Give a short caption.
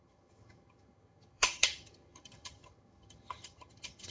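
Scattered clicks and knocks of a screwdriver and the plastic housing of a Teufel Bluetooth speaker being handled while it is unscrewed and taken apart.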